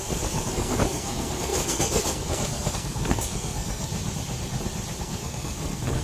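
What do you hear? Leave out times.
Passenger train running along the track, steady rumble and rattle of the wheels and coaches, with wind buffeting the microphone.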